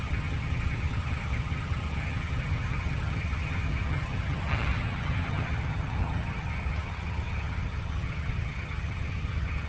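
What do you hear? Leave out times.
Toyota LandCruiser HJ45 engine idling steadily after a start-up.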